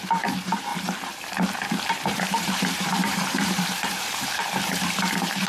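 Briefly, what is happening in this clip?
Tempering of mustard seeds, urad dal, ginger, dried red chillies and curry leaves sizzling in hot oil in a small non-stick saucepan while a wooden spoon stirs and scrapes it, with frequent sharp clicks and taps.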